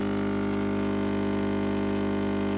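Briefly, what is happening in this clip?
A few sharp clicks and knocks of a capsule being handled.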